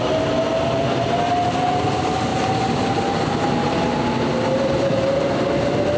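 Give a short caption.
A 681 series electric limited express train pulling out and accelerating. Its traction motor whine rises slowly and steadily in pitch over the steady rolling noise of the train.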